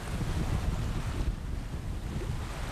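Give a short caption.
Wind noise on the microphone, heavy and low, over the steady wash of open-ocean waves around a sailboat under way.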